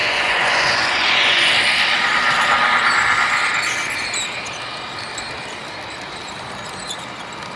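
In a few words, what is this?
model train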